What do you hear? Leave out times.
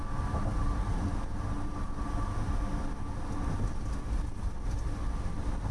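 Steady low road rumble inside a moving passenger van at highway speed, mostly tyre and engine noise, with a faint steady whine above it.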